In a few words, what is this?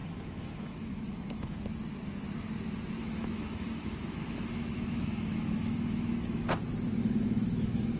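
vehicle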